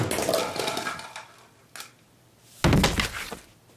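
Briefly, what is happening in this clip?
Bedsheets and covers rustling as someone scrambles off a bed.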